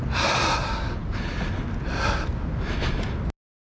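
Wind buffeting the microphone with a steady low rumble, over heavy breaths about every two seconds, the loudest about half a second in. The sound cuts off suddenly near the end.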